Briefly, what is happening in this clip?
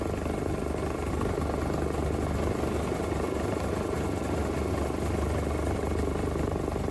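Helicopter rotor and turbine engine running steadily, heard from inside the cabin.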